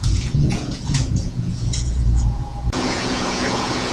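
Low bumps and rustling, then an abrupt edit about three seconds in to steady room hiss with a faint hum.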